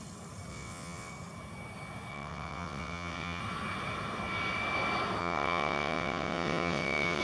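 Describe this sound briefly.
Twin-engine jet airliner at takeoff power, lifting off and climbing directly overhead.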